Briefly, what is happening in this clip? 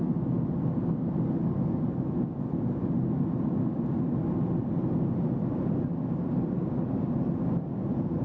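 Steady, loud roar of a jet airliner's cabin in flight, engine and airflow noise heard from a window seat.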